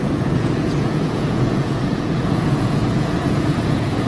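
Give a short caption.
Steady low road and engine noise of a car driving along a road, heard from inside the vehicle.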